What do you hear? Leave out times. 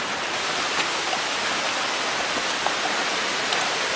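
Mountain stream running over rocks: a steady, even rush of water.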